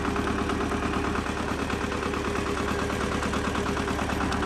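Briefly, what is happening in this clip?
Pasquali 996E compact tractor's engine running steadily, with a rapid, even pulsing beat.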